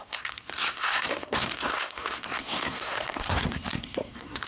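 Clear plastic packaging of a bead-embroidery kit crinkling and rustling as hands open the sleeve and slide the contents out, in irregular crackles.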